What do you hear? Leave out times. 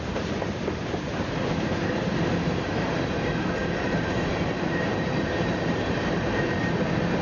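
Freight cars of a passing CN freight train (centerbeam flatcars, tank cars and boxcars) rolling by: a loud, steady rumble of steel wheels on rail with rapid clicks running through it.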